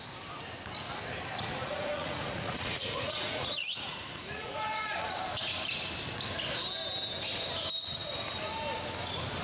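Basketball game sounds in a gym: a ball bouncing on the hardwood floor, sneakers squeaking, and scattered shouts from players and spectators. A high steady tone lasts about a second and a half past the middle.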